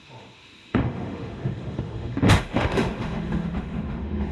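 Filling-station explosion: a sudden loud boom about a second in, a sharper blast, the loudest moment, midway, a few more bangs just after, then a steady heavy rumble of the fire.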